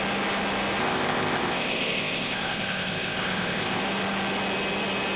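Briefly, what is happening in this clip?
Loud, steady drone of a model airplane's motor and propeller, picked up by a camera mounted on the plane.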